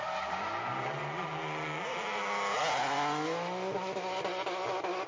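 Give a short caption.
Supercharged BMW E46 M3 drift car's engine revving hard, its pitch rising and falling again and again, with tyres squealing and skidding.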